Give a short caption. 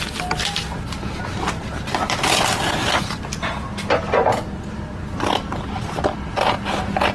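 Sheets of paper and a clear laminating sheet handled and smoothed down by hand.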